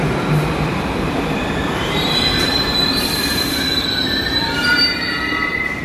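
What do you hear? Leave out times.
New York City subway R62A trains moving through a station.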